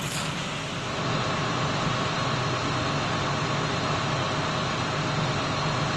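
Fishing boat's engine running, a steady low drone that holds level throughout.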